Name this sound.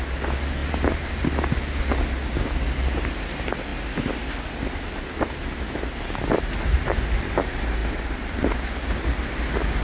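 footsteps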